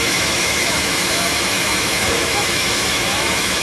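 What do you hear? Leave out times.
Standing steam locomotive hissing steadily as steam escapes near the front, with no chuffing or beat.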